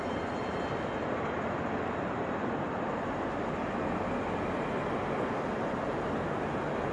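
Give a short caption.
Class 43 HST power car's diesel engine running as the train draws slowly into the platform, a steady loud drone.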